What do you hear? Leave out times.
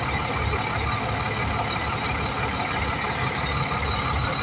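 Zoomlion 50-ton truck crane's diesel engine running steadily as the crane lowers a cement silo onto its stand.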